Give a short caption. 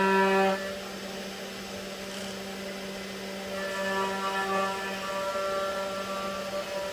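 CNC router spindle running a cheap 60-degree V-bit through plywood: a steady pitched hum with many overtones. The owner blames the noise on a poor cutter with only one edge really cutting.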